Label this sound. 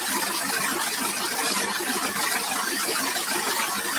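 water spray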